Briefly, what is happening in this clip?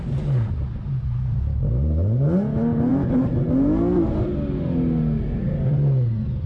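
Tuned Infiniti G37's 3.7-litre V6 revving hard while driving on snow, its pitch rising and falling over and over.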